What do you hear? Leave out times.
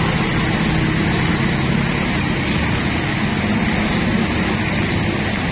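Steady rush of floodwater, with motorcycle and car engines running low as they wade through the flooded street.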